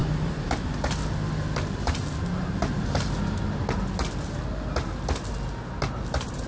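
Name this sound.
punching bag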